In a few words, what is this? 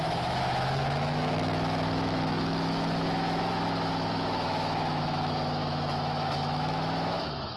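truck engine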